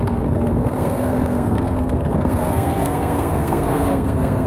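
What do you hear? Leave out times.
Can-Am Outlander XMR ATV engine running.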